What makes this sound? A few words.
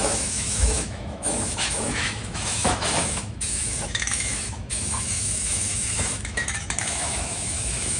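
spray can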